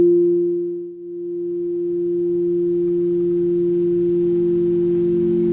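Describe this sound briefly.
Quartz crystal singing bowls ringing with long, pure sustained tones.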